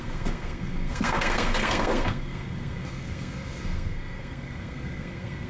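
A quick run of rapid scratchy strokes lasting about a second, starting about half a second in, followed by low room tone.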